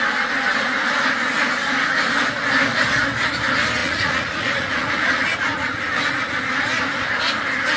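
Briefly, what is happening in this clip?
A huge flock of white domestic ducks quacking all at once, a dense, continuous chorus of many overlapping calls.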